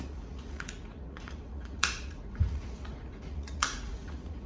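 Schroth racing harness metal latch plates and buckle clicking as the belts are fastened: a small click early, two sharper clicks about two and four seconds in, and a dull thump in between.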